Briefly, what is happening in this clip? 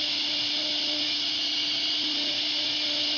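CNC router spindle cutting into a wooden door panel as it carves grooves and bead details: a steady high-pitched whine and cutting hiss over a constant lower hum.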